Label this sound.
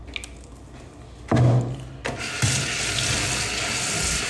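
faucet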